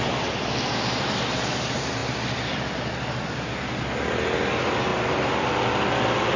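Street traffic noise with a motor vehicle passing close by, its engine note rising from about four seconds in.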